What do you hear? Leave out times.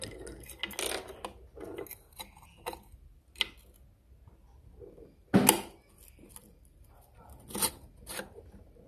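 Scattered light metal clicks and clinks from parts of an industrial single-needle sewing machine being handled and fitted around the needle plate, irregular.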